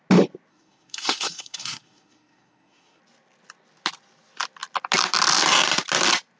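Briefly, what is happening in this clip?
Paper packaging rustling and crinkling as it is handled, with a few knocks and scattered clicks.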